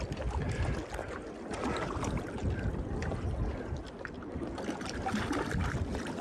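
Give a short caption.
Wind buffeting the microphone over choppy lake water lapping at the shore, with a few faint clicks.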